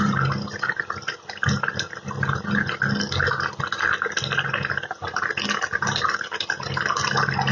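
Thin curry gravy bubbling at the boil in a steel pot, with many small irregular pops and a low steady hum underneath.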